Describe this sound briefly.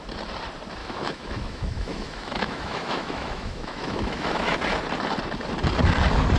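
Skis hissing and scraping over groomed snow.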